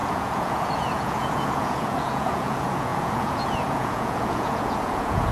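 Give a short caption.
Creek water flowing over a shallow rippled bed: a steady rushing, with faint short bird chirps now and then.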